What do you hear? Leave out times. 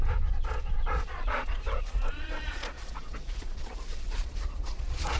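Livestock calling loudly: several short pitched calls.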